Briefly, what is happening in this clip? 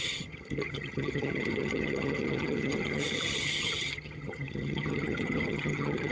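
Scuba diver breathing through a regulator underwater.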